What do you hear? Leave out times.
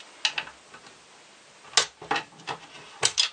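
Hard plastic parts of a Vorwerk VR100 robot vacuum clicking and knocking as they are handled and pulled apart, in scattered clusters of sharp clicks.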